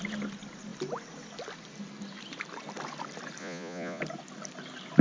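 Kayak paddle strokes in calm river water: drips and small splashes off the blades, with a louder low thump about four and a half seconds in.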